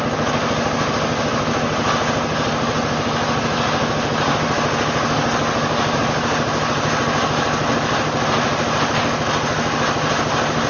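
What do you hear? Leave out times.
Steady running of a well-drilling rig's small 6.5 hp petrol engine, turning the drill, with no change in speed or load.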